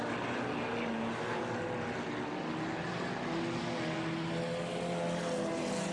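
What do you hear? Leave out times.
Race truck engines running hard on a dirt oval as the trucks lap, their engine notes rising and falling with throttle.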